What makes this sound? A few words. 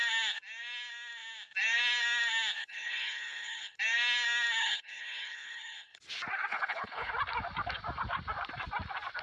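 sheep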